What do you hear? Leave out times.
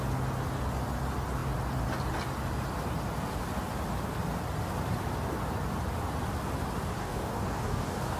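Wind blowing steadily, an even rushing noise weighted toward the low end with a low rumble beneath it, and a few faint, brief high ticks scattered through it.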